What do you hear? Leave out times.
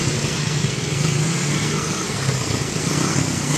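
Motorcycle engine running steadily at low speed as the bike creeps through stop-and-go traffic.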